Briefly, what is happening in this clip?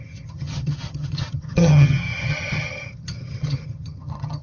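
Fingers working a small nut onto the threaded rod of a tractor's clutch cable linkage in a cramped space: faint rubbing and a few small metallic clicks.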